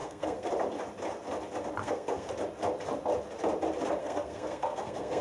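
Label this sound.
washing machine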